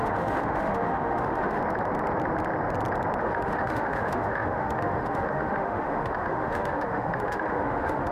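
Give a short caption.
Steady rush of wind and tyre noise from a mountain bike descending at close to 55 km/h.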